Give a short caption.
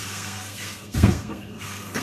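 Scattered knocks and clicks of a knife on a plastic cutting board and of dishes being handled while a kiwi is sliced.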